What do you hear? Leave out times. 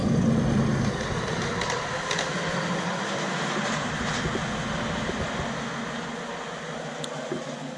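Miniature ride-on diesel-outline locomotive and passenger car running past on the track, with a steady running noise that fades as the train moves away.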